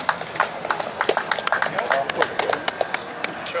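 A rapid, irregular run of sharp clicks, several a second and thickest through the middle, over low background voices.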